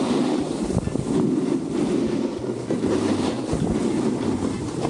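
Snowboard sliding and carving over packed snow, a steady scraping rush, with wind buffeting the microphone.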